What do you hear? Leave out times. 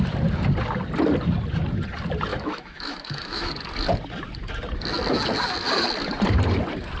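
Wind buffeting the microphone and water lapping against the hull of a small drifting boat, with a few short knocks against the boat.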